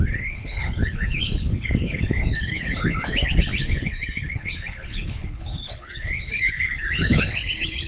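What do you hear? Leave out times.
Several caged white-rumped shamas (murai batu) singing over one another: quick, overlapping warbled phrases.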